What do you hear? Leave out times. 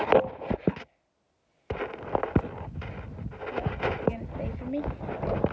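Close, dry crackling and crunching with many sharp clicks, as hands break up moss and crumbled rotting-wood substrate right by the microphone.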